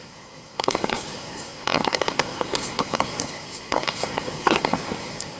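Hot oil in a frying pan spitting and popping around raw potato wedges as they start to fry: sharp pops in clusters about half a second in, from one and a half to two and a half seconds in, and again from three and a half to four and a half seconds in, over a faint sizzle.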